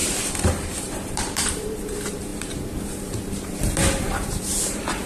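Handling noise as a stiff picture-book page is turned: a soft rustle at first, then a few light taps and clicks, the sharpest a little past three and a half seconds in.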